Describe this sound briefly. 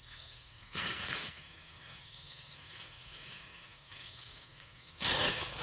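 An insect buzzing steadily on one high note.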